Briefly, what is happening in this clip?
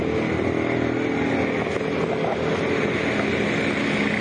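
Motorcycle engine running while riding.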